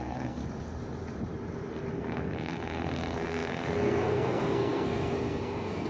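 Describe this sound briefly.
Nissan coach's diesel engine pulling under load.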